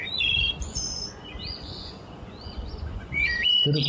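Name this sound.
bird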